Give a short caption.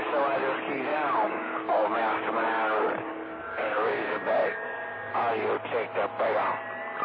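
CB radio receiving long-distance skip on channel 28: distant operators' voices come through the speaker distorted and unintelligible.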